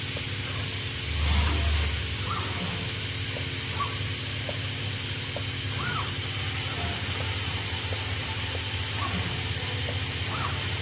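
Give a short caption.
Automatic odd-form insertion machine running: a steady hiss and hum.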